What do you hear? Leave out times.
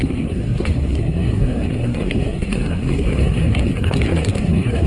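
Mountain bike riding down a dirt singletrack, heard from a helmet camera: a steady low rush of wind on the microphone, with tyres crunching on dirt and scattered clicks and rattles from the bike.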